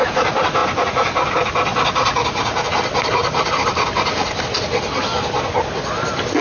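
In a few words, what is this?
chimpanzee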